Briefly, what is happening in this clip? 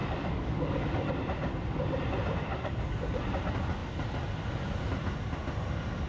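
Japanese level-crossing warning bell ringing its steady repeated kan-kan tone.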